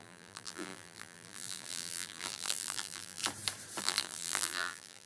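Paper rustling and crinkling as a glued sheet is laid onto a journal page and smoothed flat by hand, with scattered light clicks and taps.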